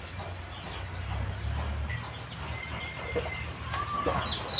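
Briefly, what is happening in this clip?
Soft gulping and swallowing as a glass of juice is drunk.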